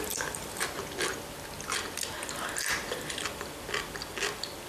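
A person chewing food with the mouth full: soft, wet mouth clicks and small crunches, scattered irregularly.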